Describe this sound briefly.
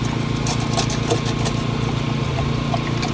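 Dog lapping at and nosing ice cubes in a stainless steel water bowl: scattered sharp clicks and clinks of ice against the metal, over a steady low machine hum.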